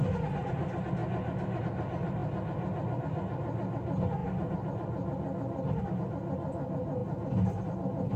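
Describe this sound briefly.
Starter cranking the Åkerman H7Mc excavator's Volvo TD61ACE turbo diesel in a cold start.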